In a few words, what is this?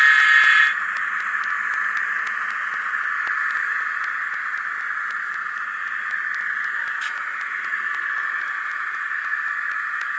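model train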